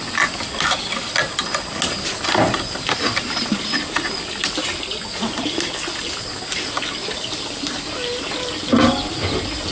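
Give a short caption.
Scattered knocks and clicks of bamboo poles being fitted and lashed with wire.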